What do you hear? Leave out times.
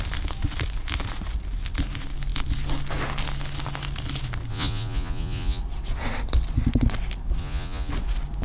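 Hands crushing blocks of chalk and reformed chalk in a bin of loose chalk powder: irregular crisp snaps and cracks over a steady crunching, powdery crumble.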